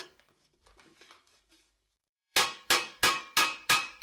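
Hammer striking a steel helmet plate held on a stake anvil. After a few faint clinks, a steady run of ringing blows starts a little past halfway, about three a second.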